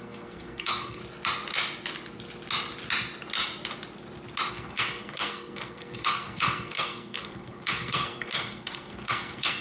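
Trigger of a red plastic jerky gun clicking as it is squeezed over and over, about twice a second and sometimes in quick pairs, each pull pushing ground venison out through the nozzle.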